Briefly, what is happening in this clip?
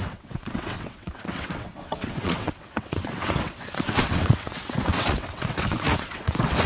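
Snowshoes crunching through snow in a steady run of walking steps.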